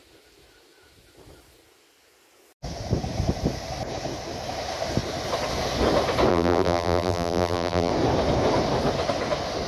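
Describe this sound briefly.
A Gatwick Express electric multiple unit passing on the main line, with rumble and wheel noise on the rails.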